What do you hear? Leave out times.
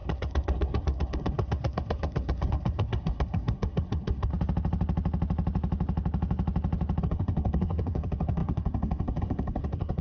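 Rail speeder's small engine running steadily under way, a rapid, even popping of exhaust beats over a heavy low drone.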